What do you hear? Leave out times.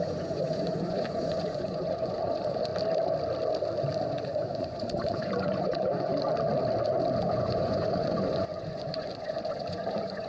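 Scuba regulator breathing recorded underwater.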